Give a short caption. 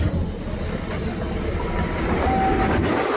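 Keihan 5000 series electric train running slowly past a platform, heard from inside the car: a rumble of wheels and running gear that grows louder.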